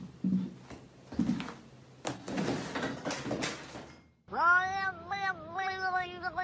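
A cat's drawn-out, wavering meowing starts abruptly about four and a half seconds in and goes on with a few short breaks. Before it there are scattered soft knocks and rustling.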